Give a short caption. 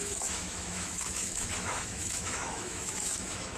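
Gloved hands squeezing and kneading wet, gritty sand: irregular squelching and crackling as the grains are pressed and broken apart.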